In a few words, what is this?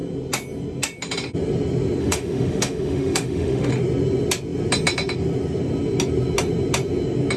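hammer on anvil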